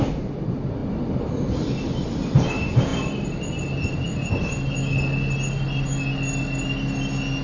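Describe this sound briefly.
A class 628/928 diesel multiple unit pulls into the station: its running rumble builds as it nears, wheels click over rail joints, and a high squeal sounds as it slows, with the engine's steady drone beneath.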